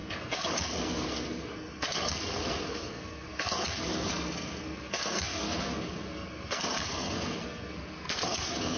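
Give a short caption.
Diesel pile hammer driving a pile.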